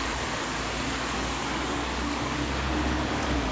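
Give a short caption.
Road traffic passing on a wet street: a steady wash of tyre and engine noise.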